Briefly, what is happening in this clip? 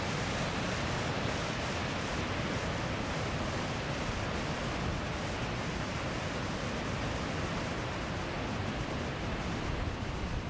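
Fast-flowing floodwater rushing and churning into whitewater as a steady, loud wash of noise, with wind buffeting the microphone.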